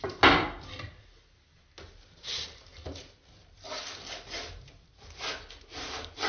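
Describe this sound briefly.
Wood scraping and rubbing on wood in irregular strokes as wooden laths and wedges are pushed and slid under the cords that clamp a freshly glued guitar soundboard.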